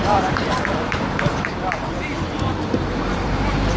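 Outdoor football pitch ambience with distant voices of players and coaches calling, under a steady low rumble. In the first two seconds a quick series of six short, high chirps sounds, about four a second.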